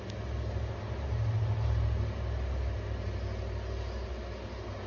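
A low rumble that swells about a second in and fades over the next few seconds, with one brief click near the start.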